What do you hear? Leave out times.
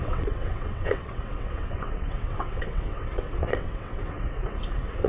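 Steady low rumble of night ambience picked up by a CCTV camera's microphone.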